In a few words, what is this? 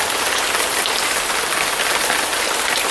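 hiss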